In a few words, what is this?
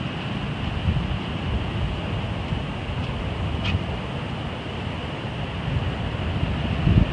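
wind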